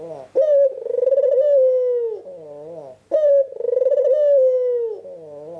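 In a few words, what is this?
dove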